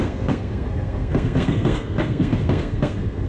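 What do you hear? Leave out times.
DEMU passenger train passing at speed: a steady rumble of steel wheels on the rails with rapid, uneven clickety-clack as the wheels pass over the rail joints.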